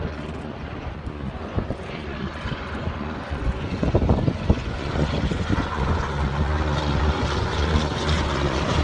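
Propeller engine of a vintage biplane droning as it flies past, growing louder from about halfway.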